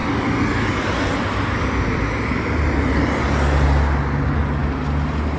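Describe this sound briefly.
Street traffic.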